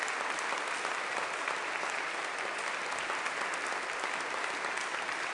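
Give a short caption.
Audience applauding steadily after a piano performance.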